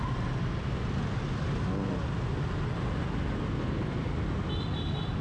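Street traffic heard from a bicycle in city traffic, a steady dense rumble of passing vehicles. A short run of quick, high beeps comes near the end.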